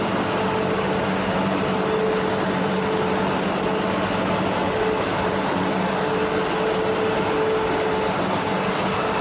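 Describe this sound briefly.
Sebo Automatic X1 upright vacuum cleaner running steadily as it is pushed back and forth over a short-pile rug, a dense steady rushing noise with a motor hum underneath that swells and fades.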